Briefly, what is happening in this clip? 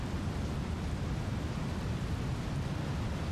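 Heavy rain falling steadily: a dense, unbroken hiss with plenty of low-end weight and no separate drops or thunderclaps standing out.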